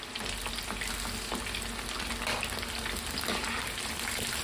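Chicken kebab pieces deep-frying in a kadai of hot oil, stirred with a metal slotted spoon: a steady sizzle with scattered sharp ticks.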